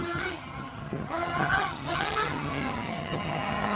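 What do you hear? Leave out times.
Traxxas T-Maxx 2.5R nitro RC truck's small two-stroke glow engine revving up and down in repeated bursts of throttle, settling to a steady idle in between.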